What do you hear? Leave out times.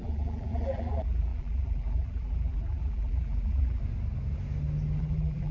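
Steady low rumble of road and engine noise heard from inside a moving car.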